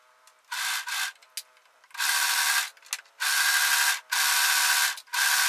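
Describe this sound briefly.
Brother overlocker (serger) stitching a seam in knit fabric.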